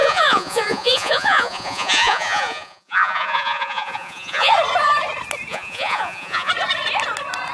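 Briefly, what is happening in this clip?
Turkeys gobbling: many rapid, warbling gobbles overlapping.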